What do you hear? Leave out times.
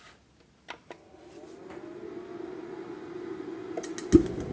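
Ryobi One+ P3810 battery-and-propane heater starting up.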